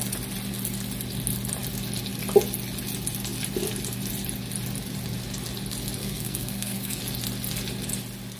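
Oil sizzling steadily around a flour-and-egg-coated pork embutido roll shallow-frying in a nonstick pan on medium heat as it browns to golden, with a single sharp click about two and a half seconds in. A steady low hum runs underneath.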